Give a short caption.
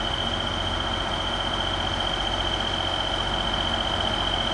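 Deutz diesel engine of a JLG 450AJ articulating boom lift running steadily, with a steady high-pitched tone sounding over it.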